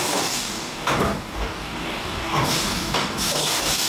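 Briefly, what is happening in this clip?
CNC milling machine at work with flood coolant.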